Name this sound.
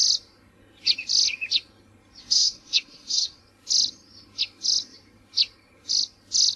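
animal chirp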